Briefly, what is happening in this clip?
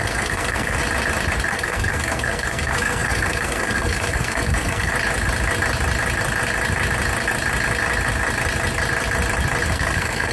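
Mercedes OM617 five-cylinder turbo diesel idling with diesel clatter while air is bled from its injector lines. It stumbles briefly each time an injector line fitting is cracked open, the sign that that cylinder is firing on its new nozzle.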